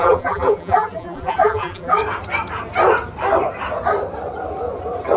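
Dogs barking and yapping in a rapid run of short barks, several a second, pausing briefly twice.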